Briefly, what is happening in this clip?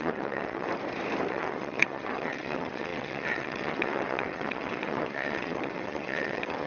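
Wind rushing over the microphone as a cyclocross bike is ridden hard over rough ground, with scattered sharp clicks and knocks from the bike.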